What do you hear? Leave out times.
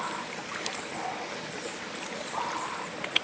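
Steady rush of a flowing stream.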